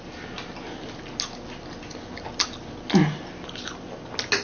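A person chewing a mouthful of food with wet smacks and sharp mouth clicks, loudest about three seconds in.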